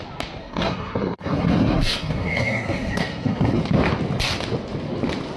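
Fireworks and firecrackers going off: a string of sharp bangs at uneven intervals, heaviest from about one and a half seconds in, with a brief whistling tone about two and a half seconds in and people's voices underneath.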